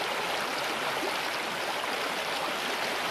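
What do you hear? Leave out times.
Shallow mountain stream rushing and splashing over rocks and stones: a steady, even water hiss that doesn't change.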